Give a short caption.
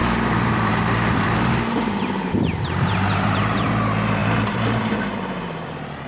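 Al-Ghazi 65 HP tractor's diesel engine running hard under load while towing a heavily loaded trolley on a rope, its pitch sagging and recovering a few times.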